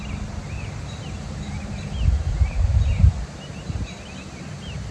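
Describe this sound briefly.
An 8-iron striking a golf ball on a full swing.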